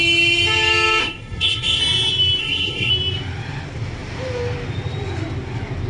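Vehicle horns honking from road traffic: one long steady honk that stops about a second in, then a second, higher-pitched honk lasting about two seconds, over a steady low traffic rumble.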